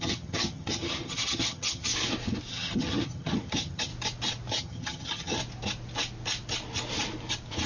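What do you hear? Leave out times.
Sandpaper rubbed in quick back-and-forth strokes over the corner of a cardstock-covered cardboard box, sanding down the bulky edge to smooth it.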